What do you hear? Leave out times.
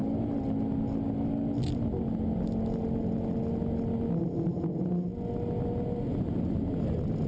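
Audi TT RS turbocharged 2.5-litre five-cylinder engine working hard at high speed, heard from inside the cabin over tyre and wind noise.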